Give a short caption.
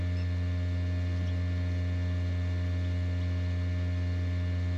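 Steady low electrical hum with a stack of evenly spaced overtones, unchanging throughout.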